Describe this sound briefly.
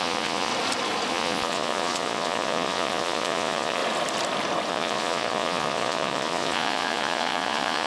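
A large batch of shrimp and egg fried rice sizzling steadily in a wok over a gas burner, a continuous noise with no breaks.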